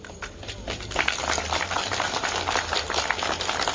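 Crowd applauding, swelling about a second in and carrying on steadily.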